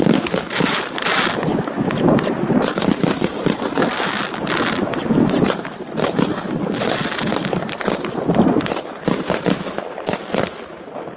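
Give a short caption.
Fireworks display.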